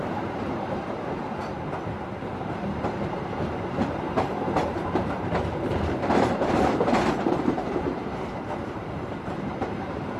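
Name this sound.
passenger train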